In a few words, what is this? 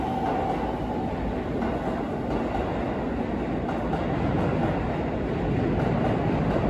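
train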